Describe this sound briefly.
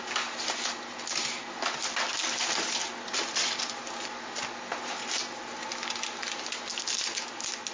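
Foil wrappers of 2011 Topps Allen & Ginter baseball card packs crinkling and rustling in the hands in irregular bursts as a pack is torn open.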